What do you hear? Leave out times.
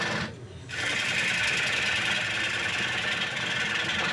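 Bowl gouge cutting a spinning wooden bowl blank on a lathe while rough-turning: a loud, steady cutting noise over the lathe's low hum.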